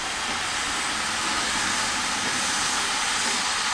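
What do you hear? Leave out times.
Steam locomotives working under steam.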